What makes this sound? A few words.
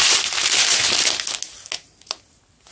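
plastic bag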